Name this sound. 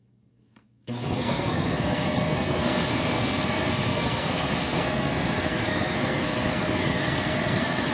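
vacuum cleaner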